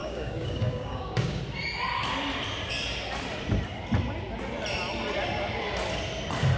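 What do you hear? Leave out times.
Badminton rallies in a large, echoing gym hall: repeated sharp pops of rackets hitting the shuttlecock, and short squeaks of sneakers on the hardwood floor, over a steady murmur of voices from the other courts.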